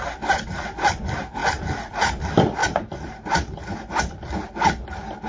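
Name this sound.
handsaw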